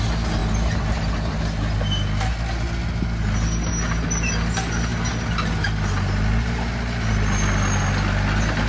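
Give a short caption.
Heavy diesel engines of a bulldozer and a dump truck running under load as they push rubble.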